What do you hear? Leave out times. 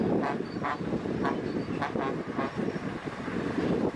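Heavy diesel engines of dump trucks and a crawler bulldozer running together in a dense, rough rumble.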